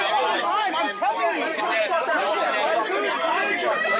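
Several people talking at once, their voices overlapping so that no single speaker stands out.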